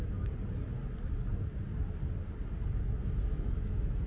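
Steady low rumble aboard a river tour boat cruising along: the boat's engine and moving air, even in level throughout.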